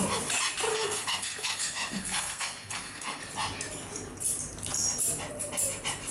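Poodle puppies nursing from their mother: many faint, quick wet clicks of suckling and snuffling, with a couple of brief puppy whimpers.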